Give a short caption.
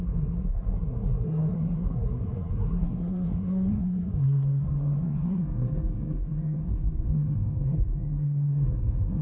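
Seat Ibiza's engine heard from inside the cabin while lapping a track, with steady road rumble.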